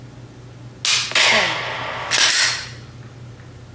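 Simulated gunshot sounds from a laser dry-fire training app, each marking a registered laser shot: two sharp reports about a third of a second apart a second in, then a third about a second later, each dying away quickly.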